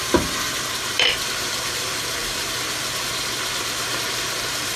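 Covered frying pan of sautéed bottle gourd cooking under its lid, giving a soft, steady hiss. There is a low knock about half a second in and a sharper clink just over a second in.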